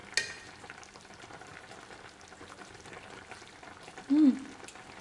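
Coconut-water braising liquid boiling hard in a pot, a steady bubbling and crackling as it reduces over high heat. A sharp click comes about a third of a second in, and a person's short hummed "mm" about four and a half seconds in.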